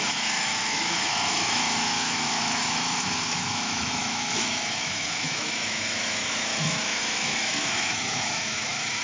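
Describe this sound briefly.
4D HIFU beauty machine and its cartridge handpiece running: a steady mechanical whir and hiss, with a few scattered clicks.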